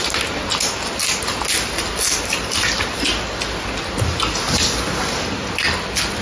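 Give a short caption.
Two people eating rice and curry by hand.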